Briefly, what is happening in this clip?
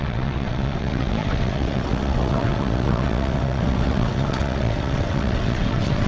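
Honda Rancher ATV's single-cylinder engine pulling away from a stop and running steadily at riding speed along a dirt trail.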